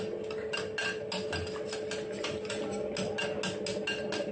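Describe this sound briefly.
Wire whisk clicking and scraping rapidly against a glass bowl while beating butter and oil together, the first step of a cake batter.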